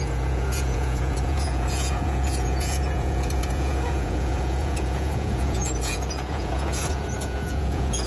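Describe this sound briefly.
Crawler bulldozer, a Komatsu D31P, working with a steady diesel engine drone, over which its steel tracks clank and squeal now and then.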